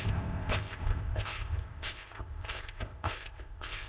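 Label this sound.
ratchet wrench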